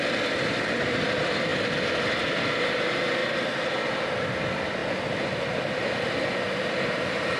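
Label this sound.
tractor engine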